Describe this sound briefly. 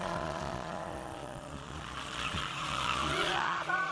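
Subaru Impreza WRX drift car drifting: the engine revs up and down again and again while the rear tyres squeal and skid on the asphalt.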